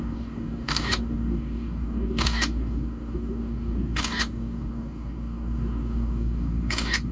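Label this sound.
camera shutter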